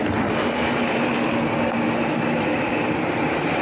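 Steady mechanical rushing noise with a faint hum underneath, stepping up in loudness about a third of a second in, with one light click about two seconds in.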